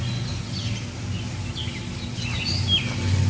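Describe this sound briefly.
Birds chirping over and over in the background, over a low steady hum.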